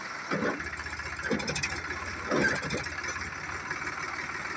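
Sonalika DI 745 tractor's diesel engine running under load as the rear wheel spins in loose sand, with three brief louder bursts in the first three seconds.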